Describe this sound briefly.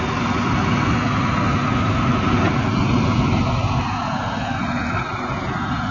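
Steady din of heavy diesel engines: a backhoe loader working and a tractor with a hitched clay mixer running.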